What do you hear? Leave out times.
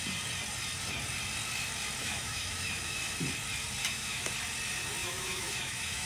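Small electric motors and gears of a tracked hobby robot whirring as it drives and works its arm, with scattered clicks.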